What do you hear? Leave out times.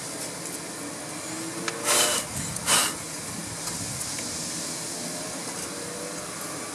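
Hands pulling packing material out of the underside of a compact washing machine.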